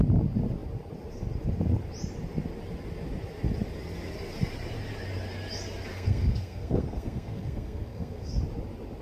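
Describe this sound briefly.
Hand-sewing.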